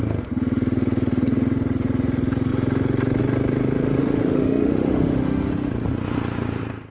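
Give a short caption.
Adventure motorcycle engine running on a dirt track at steady speed.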